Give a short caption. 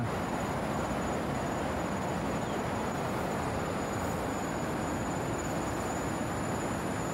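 A steady insect chorus in tall grass: one thin, unbroken high-pitched whine held over a constant hiss.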